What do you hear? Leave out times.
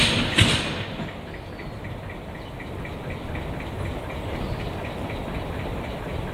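Narrow-gauge peat railway train.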